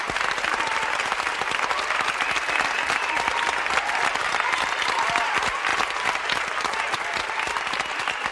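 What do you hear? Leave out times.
Live concert audience applauding, with voices calling out and whistling over the clapping.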